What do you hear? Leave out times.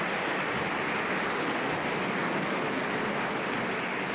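Concert-hall audience applauding steadily.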